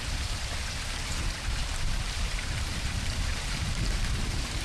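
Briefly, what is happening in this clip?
Small hill-stream waterfall splashing and rushing steadily.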